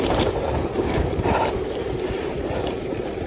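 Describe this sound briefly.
Gravel bike rolling along an unsealed dirt road: steady tyre rumble and wind buffeting on the microphone, with scattered sharp clicks.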